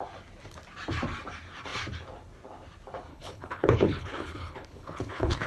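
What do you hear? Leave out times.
Boston Terrier panting hard while jumping up for a tennis ball, with paws scrabbling and knocking on the floor.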